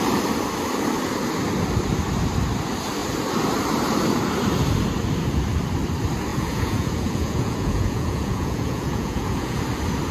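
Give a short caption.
Ocean surf washing on the shore with wind buffeting the microphone.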